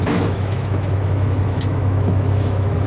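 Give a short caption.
Steady low drone inside the cabin of a KiHa 183-series diesel railcar.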